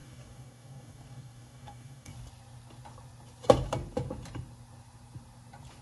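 Kitchenware clattering about three and a half seconds in: one sharp knock followed by a few lighter clinks, over a steady low hum.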